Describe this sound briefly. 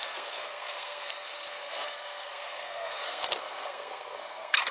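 Sandpaper rubbed by hand back and forth over rusty steel undercarriage pipes, scraping loose rust off in quick, rapid strokes.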